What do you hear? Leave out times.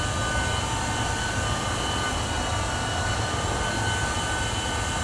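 Small electric radio-controlled helicopter (Honeybee V2) hovering: a steady, thin whine from its motor and rotor, with a few held tones that drift slightly in pitch over a faint hiss.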